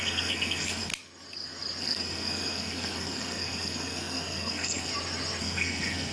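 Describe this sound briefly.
Sharp metal clicks and clacks of folding stainless-steel multi-tool pliers being handled, their handles and jaws opened and closed, over a steady high-pitched chirring and a low hum.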